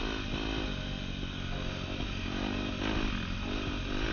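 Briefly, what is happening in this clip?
Dirt bike engine being ridden hard, its pitch climbing and dropping back again and again as the throttle is opened and shut, with several sharp dips and re-climbs.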